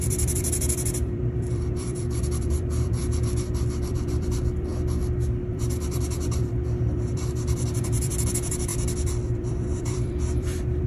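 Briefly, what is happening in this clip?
Felt-tip Sharpie marker scribbling on paper in quick back-and-forth strokes, each stroke a short, soft scratch, with brief pauses between bursts of strokes. A steady low hum runs underneath.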